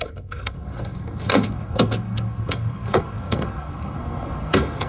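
Hands working wires and parts inside an Eaton CH metal breaker panel: irregular sharp clicks and knocks, four of them louder than the rest, over a low steady hum.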